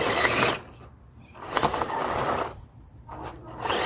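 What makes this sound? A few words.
RC car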